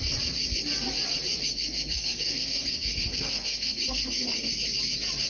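A dense chorus of insects: a steady, high buzz with a fast, even pulse.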